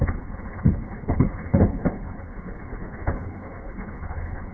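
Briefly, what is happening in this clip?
Small indoor firework fountains burning and throwing sparks, with irregular crackles and pops throughout.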